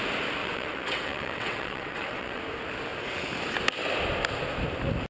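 Hockey skates gliding and scraping on the ice under a steady rushing noise, with a sharp click about three and a half seconds in as the hockey stick hits the puck. The sound cuts off abruptly near the end.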